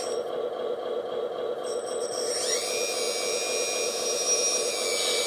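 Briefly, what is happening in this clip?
Electric hydraulic pump of a LESU RC hook-lift truck running steadily with a fast pulsing hum as the hook-arm cylinders roll the crane bucket off the back.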